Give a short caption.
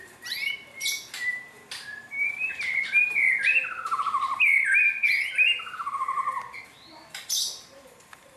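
Birds chirping and squawking.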